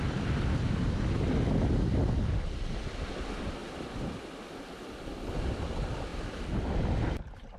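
Wind buffeting the camera microphone: a loud, low rushing noise that swells and fades, and cuts off abruptly near the end.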